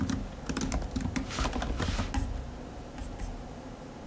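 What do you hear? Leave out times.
Typing on a computer keyboard.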